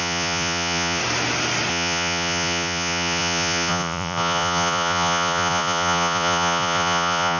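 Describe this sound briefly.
Scotchman CPO 250HT automatic cold saw running with a steady motor hum.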